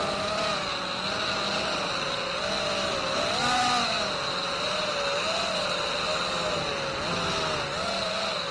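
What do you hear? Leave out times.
Racing quadcopter's four Racerstar BR2307S 2500KV brushless motors spinning DalProp Cyclone T5045C props, a buzzing whine that rises and falls in pitch with each throttle punch and chop through the turns. A constant high-pitched tone runs beneath it.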